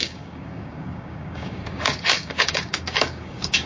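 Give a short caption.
Two shots from a Savage B22 F .22 LR bolt-action rifle, each a sharp crack followed closely by a softer echo.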